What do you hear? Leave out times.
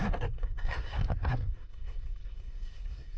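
Scuffing and scraping of a person scrambling over rock, soil and dry leaves.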